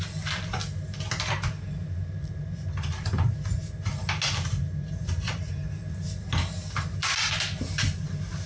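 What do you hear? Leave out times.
Cat scrabbling about inside a plastic laundry basket and tugging a plush toy through its holes: scattered light scratches, taps and rustles of no steady rhythm.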